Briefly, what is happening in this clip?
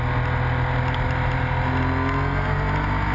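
Motorcycle engine heard from an onboard camera at speed, its pitch climbing and stepping down again and again with throttle and gear changes.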